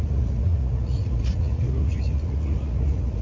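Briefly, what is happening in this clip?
Deep, steady rumble of a large fuel-tank fire burning close up, starting and stopping abruptly with the cuts to and from the close-up footage.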